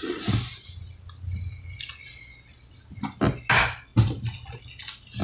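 Plastic action figure being handled and set down on a wooden tabletop: faint rustles, then a sharp knock about three and a half seconds in, followed by a few lighter taps.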